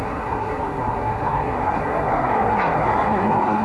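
Steady road and wind noise from riding along a street, a continuous rumble with a brief high chirp about three seconds in.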